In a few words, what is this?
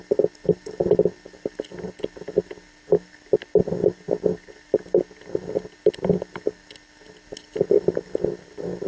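LEGO pieces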